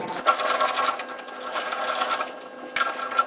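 Metal lathe running while an insert turning tool cuts a metal bar: a scratchy, crackling cutting noise over a steady machine whine.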